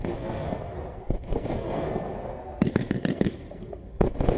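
Fab Fireworks 'Twisted Tails' firework going off: sharp bangs as shots burst at the start, about a second in and again near the end, with a quick run of crackling just after three seconds.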